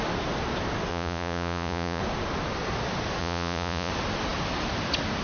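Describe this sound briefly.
Niagara Falls roaring close at hand: the steady, unbroken rush of a huge volume of falling water.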